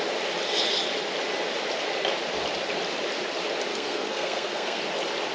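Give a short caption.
Steady rain falling on tiled roofs and garden foliage, an even hiss with a few louder drips and ticks here and there.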